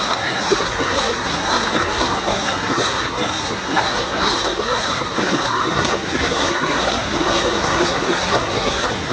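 Water rushing steadily down the lanes of a multi-lane mat waterslide into its shallow run-out pool, with scattered voices faint in the background.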